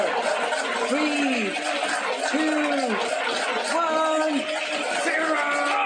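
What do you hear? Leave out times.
Handheld immersion blender running in a pot of red lentil hummus, puréeing it, with a voice counting down over the motor.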